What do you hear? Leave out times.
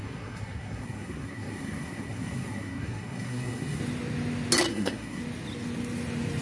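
Steady low outdoor rumble.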